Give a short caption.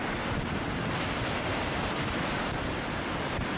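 Lake Michigan surf breaking steadily on the beach, with wind buffeting the microphone.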